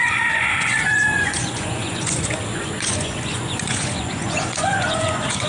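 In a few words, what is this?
rooster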